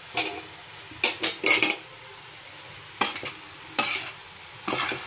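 Flat metal spatula stirring grated carrot in an iron kadai: about seven uneven scrapes of metal on the pan, over a faint sizzle of the frying carrot.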